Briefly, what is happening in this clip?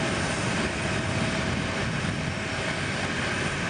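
Jet engines of a twin-engine Boeing 737 taxiing at low thrust: a steady, even roar and whine, with a faint steady hum that drops out and returns.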